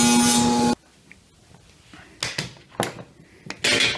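Table saw running and cutting a shallow slot across a wooden block, stopping abruptly about a second in. Then several sharp clacks of clamps and the wooden block being handled.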